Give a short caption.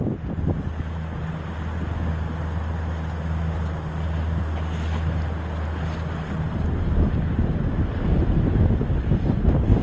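Wind buffeting the microphone, with water rushing and splashing around a sailing dinghy under way, in gusty surges.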